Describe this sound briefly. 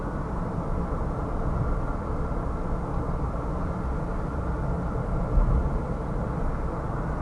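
A car's engine and tyres running at road speed: a steady low rumble of driving noise with little above the midrange.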